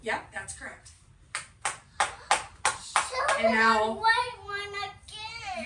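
Five quick, evenly spaced sharp taps in a row, followed by young children's voices talking.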